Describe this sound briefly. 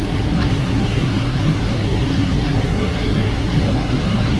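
Cabin noise of a Boeing 777-200ER on descent, heard at a window seat beside its Pratt & Whitney PW4090 turbofan: a steady low rumble of engine and airflow. Over it a faint high whine slowly rises and falls a few times.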